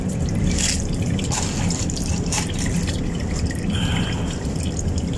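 Engine oil dripping from the drained engine, with light clicks as the oil filter housing is threaded back on by hand, over a steady low rumble.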